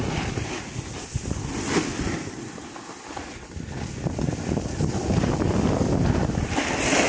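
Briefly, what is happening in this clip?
Wind rushing over the microphone of a camera moving down a ski slope, swelling and fading in uneven gusts, with a few sharper hissing surges of snow scraping.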